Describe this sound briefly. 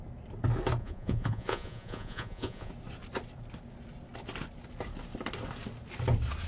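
Trading cards, plastic card holders and a cardboard hobby box being handled on a table: scattered clicks and taps.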